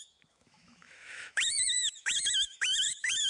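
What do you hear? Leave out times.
A fox distress call giving runs of short, high, rising-and-falling squeals, four to seven in quick succession, again and again.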